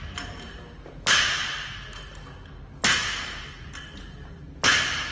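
Loaded barbell striking the rubber gym floor three times, about every two seconds, between rapid clean reps. Each impact is followed by a metallic ringing from the iron change plates and collar clips.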